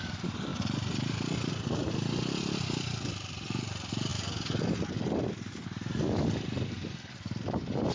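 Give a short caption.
Small motorcycle engine running as the bike rides slowly over rough ground through scrub.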